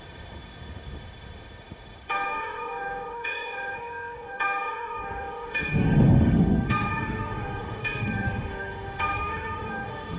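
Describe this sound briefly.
Steady rain with rolling thunder.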